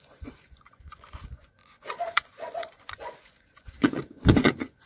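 Gloved hands handling and fitting together painted toy-truck parts: scattered clicks, knocks and rubbing, with a sharp click about halfway through and the loudest clatter near the end.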